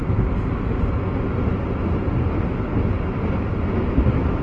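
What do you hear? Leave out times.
An R62A subway car running along the track, with steady wheel and rail noise.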